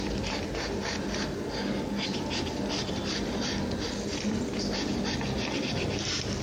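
Red coloured pencil scratching faintly on paper in a quick series of short shading strokes, several a second.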